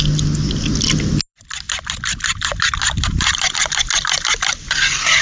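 Milk pouring from a carton into beaten eggs in a wooden bowl, cut off suddenly just under one and a half seconds in. Then a wooden spatula beating the egg-and-milk mixture in the wooden bowl in quick wet strokes, several a second.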